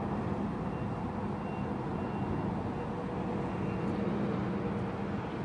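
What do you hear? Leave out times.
Steady low rumble of distant road traffic, unchanging throughout.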